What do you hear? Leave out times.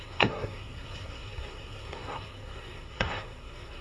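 Sliced mushrooms sizzling in a frying pan while a plastic slotted spoon stirs them, with scattered knocks and scrapes against the pan.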